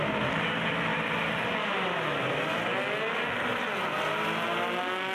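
Two Volkswagen drag cars, a Karmann Ghia among them, running loud at the start line and launching down the strip. The engine pitch holds, dips about two seconds in, then climbs steadily as they accelerate away.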